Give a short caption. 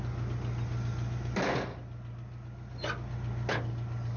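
1973 International Loadstar 1700 truck's engine running steadily at idle.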